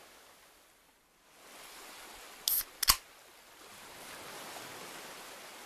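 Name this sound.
ambient noise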